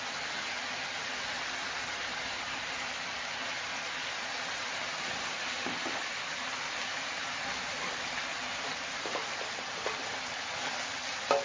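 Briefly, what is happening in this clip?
Water spinach and chicken livers sizzling in an aluminium wok, a steady hiss.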